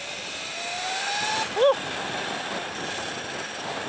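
Sur-Ron electric dirt bike's motor whining and rising in pitch as the bike accelerates, over steady road and wind noise. About two seconds in there is a brief, loud chirp-like sound that rises and falls in pitch.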